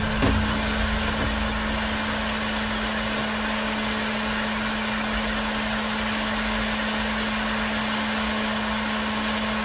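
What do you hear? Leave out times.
Electric LED-rework hot plate running, a steady hum with an even hiss underneath.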